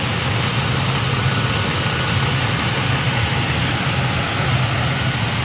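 Ford F-150 pickup's engine running steadily at low revs, a low even hum, as the truck creeps forward at walking pace towing a fifth-wheel trailer.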